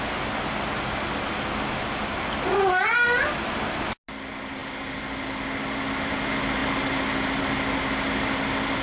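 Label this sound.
computer fan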